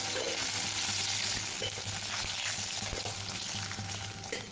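Fish pieces sizzling in hot oil in a metal kadai, with about five sharp clicks and scrapes of a metal spatula against the pan as the fried fish is lifted out.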